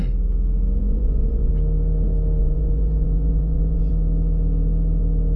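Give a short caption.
Rally car engine idling, heard from inside the cabin: a steady low drone with an even pulse.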